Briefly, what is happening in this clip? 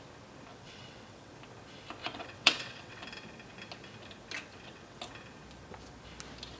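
Light, irregular clicks and taps of small metal parts: bolts and a hex tool handled and fitted into a BodyFloat Kinekt suspension seatpost's linkage.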